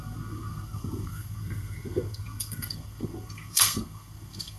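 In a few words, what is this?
lip smack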